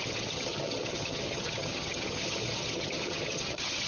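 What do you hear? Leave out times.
Butter and oil sizzling in a nonstick frying pan.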